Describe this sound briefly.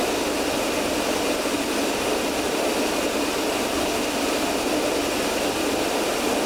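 Steady hum of a car idling at a standstill, heard from inside the cabin.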